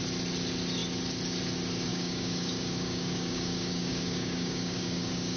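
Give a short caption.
Hydraulic clam dredge machinery running at a steady pace: an unchanging engine and pump drone with a constant hiss of spraying water.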